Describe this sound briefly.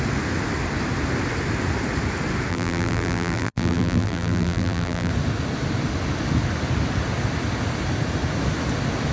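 Steady rushing roar of a large waterfall and foaming river rapids.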